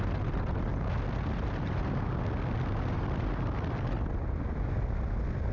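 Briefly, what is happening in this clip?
Steady rush of wind over a camera microphone mounted on a Honda Africa Twin motorcycle riding at road speed, with engine and road noise mixed into it.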